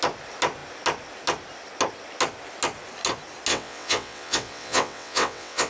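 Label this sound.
tool strikes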